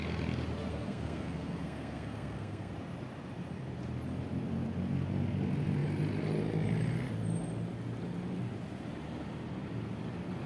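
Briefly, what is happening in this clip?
City road traffic heard from the curb lane.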